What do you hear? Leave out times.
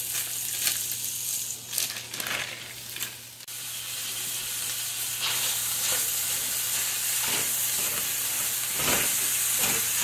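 Ground venison frying in hot rendered pork fat in a cast-iron skillet.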